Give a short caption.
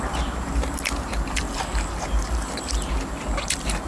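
A person chewing and biting food close to the microphone, with many short, sharp clicks at an uneven pace throughout. The food is rice noodles in coconut curry with chicken and fresh vegetables.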